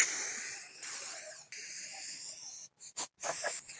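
Aerosol spray-paint can hissing in spurts, the spray stopping abruptly about halfway through, with a couple of short bursts near the end.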